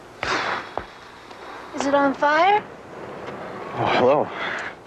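Short voiced utterances, in bits too brief to make out as words, with a brief rushing noise and a sharp click about half a second in.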